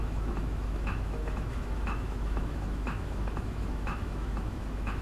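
A clock ticking faintly, one tick about every second, six ticks in all, over a low steady hum.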